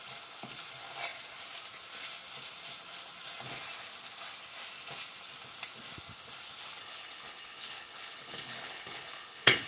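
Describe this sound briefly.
Wooden spoon stirring and scraping onion, meat and tomato and pepper paste frying quietly in olive oil in a stainless steel pot, with a soft steady sizzle: the paste being fried until fragrant.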